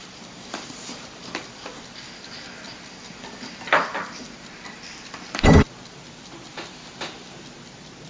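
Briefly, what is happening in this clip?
Sparse, quiet clicks and ticks in an improvised experimental sound-art piece.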